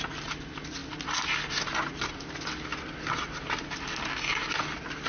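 Pages of a small paperback art booklet being turned by hand: a few soft paper flicks and rustles, the clearest about a second in, around the middle and near the end.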